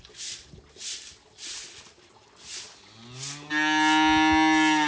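Cow mooing: one long, loud call that swells in about three seconds in, holds steady for over a second and cuts off abruptly near the end. Before it, the swish of a hand broom sweeping a straw-covered floor, about two strokes a second.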